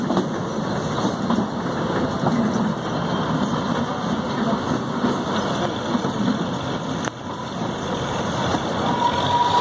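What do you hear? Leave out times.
Narrow-gauge passenger train running on a hill line, heard from inside a coach: a steady low drone with frequent clicks from the wheels on the rails.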